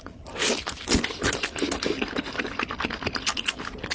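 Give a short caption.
Close-miked sounds of eating roast chicken: the meat torn apart by hand, bitten and chewed, as dense runs of small sharp clicks and crackles.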